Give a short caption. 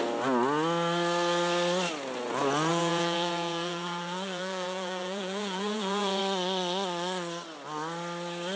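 Small two-stroke petrol engine of a 1/5-scale HPI Baja 5SC radio-controlled car revving hard and dropping back again and again as it is driven. Each throttle burst climbs quickly to a steady high pitch and falls away when the throttle is released.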